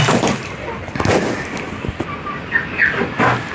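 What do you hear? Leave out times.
Old clay-and-straw wall being picked apart by a gloved hand and a crowbar: a few dull knocks and crumbling of dry clay, with a few faint high chirps in between.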